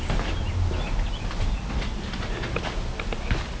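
Footsteps on a concrete floor: a run of light, irregular steps.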